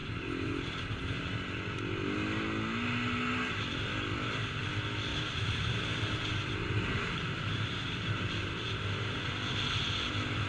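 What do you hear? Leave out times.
KTM 450cc single-cylinder four-stroke motocross bike engine running under load across sand, heard from the rider's helmet. The revs hold fairly steady.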